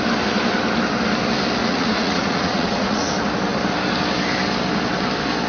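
Sprint car engines running at a slow, even pace: a steady low drone with no revving.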